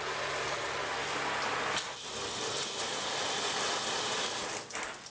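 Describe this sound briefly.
Oxygenics Fury handheld RV shower head spraying a steady hiss of water onto the fibreglass shower wall, with a low steady hum beneath.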